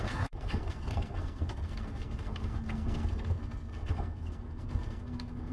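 Motor home driving on a bumpy dirt road, heard from the cab: engine and road rumble with many short knocks and rattles from the unpaved surface. A steady engine hum sets in from about two seconds in. The sound cuts out for an instant about half a second in.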